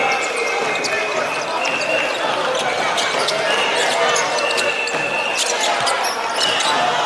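Live basketball court sound in an arena: a basketball dribbling on the hardwood floor, sneakers squeaking in short high chirps, and voices of players and spectators echoing in the hall.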